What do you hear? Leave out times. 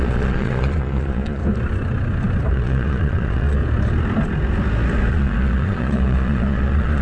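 Land Rover Discovery 2 driving slowly over a dirt track and onto grass: a steady low rumble of engine and tyres.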